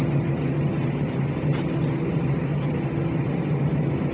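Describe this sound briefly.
Airbus A319 cabin while taxiing: the steady drone of the jet engines at idle, with scattered light clicks and rattles.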